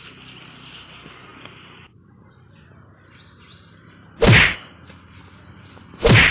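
Two loud whack-like hit sounds, about two seconds apart, timed to a punch and a flying kick in a staged fight, over a background of birds chirping and a thin steady insect drone.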